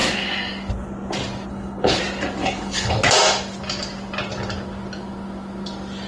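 A few scattered knocks and clunks of metal equipment being handled at the motorcycle's rear, the loudest about three seconds in, over a steady low hum.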